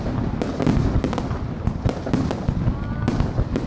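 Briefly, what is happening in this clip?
Fireworks barrage.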